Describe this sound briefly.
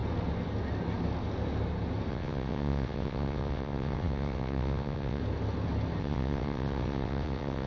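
Steady engine and tyre-on-road noise of a camper van cruising on a highway, heard from inside the cab.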